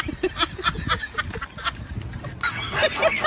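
People laughing in quick repeated bursts over bumps and scuffling. The laughter grows louder near the end.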